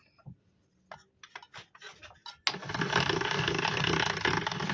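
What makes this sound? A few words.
pasta machine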